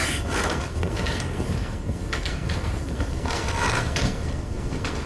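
Duvet and bedsheets rustling as people climb into bed, in several short bursts, the loudest at the start.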